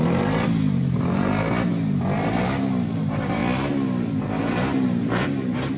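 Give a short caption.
Race-tuned automatic scooter engine revved over and over, its pitch rising and falling with each throttle blip.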